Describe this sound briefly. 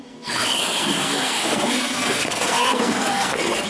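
Two radio-controlled Pro Mod monster trucks racing on a concrete floor: electric motors whining and tyres scrubbing.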